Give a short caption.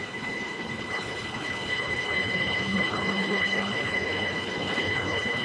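Class 375 Electrostar electric multiple unit running past on snow-covered track. A steady high electric whine sits over the rumble of the train, swelling as it passes and fading as it draws away.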